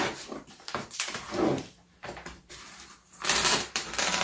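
Cardboard box being handled, rustling and scraping in irregular short bursts, the loudest about three and a half seconds in.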